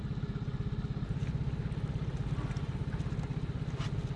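Boat's outboard motor idling steadily, an even low putter.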